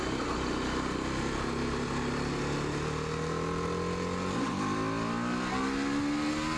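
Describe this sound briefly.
Motorcycle engine running at a steady cruise.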